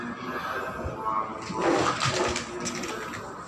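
A domestic cat meowing, with a louder call about halfway through.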